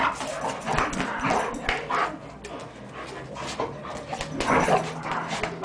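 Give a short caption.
Cimarrón Uruguayo dog growling and barking in rapid, continuous bouts during attack-and-defence training.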